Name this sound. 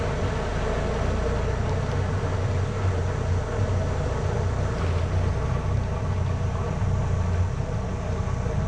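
boat engine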